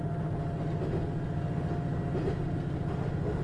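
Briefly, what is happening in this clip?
JR East KiHa 110-series diesel railcar with its DMF14HZA engine running, heard from inside the car: a steady engine drone over the rumble of wheels on rail.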